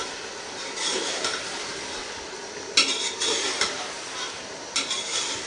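Beef pieces sizzling as they fry in ghee in an aluminium pressure cooker, stirred by a metal ladle that scrapes against the pot in repeated strokes.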